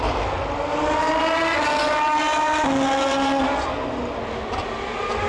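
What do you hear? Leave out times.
Formula One cars' 2.4-litre V8 engines at high revs. The pitch climbs through the gears with brief drops at the upshifts.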